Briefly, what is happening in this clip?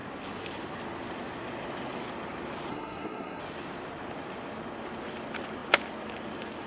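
Plastic-wrapped cargo being pulled and unstrapped from a scooter by hand, giving a few sharp clicks and knocks over steady street noise.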